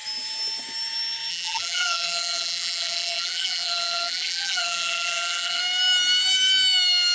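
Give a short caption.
Handheld electric trim router running with a high whine as it routes the edges of wooden pieces. Its pitch keeps dipping and rising as the bit cuts into the wood.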